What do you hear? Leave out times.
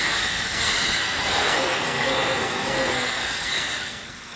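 JR East E531 series electric commuter train passing close at speed.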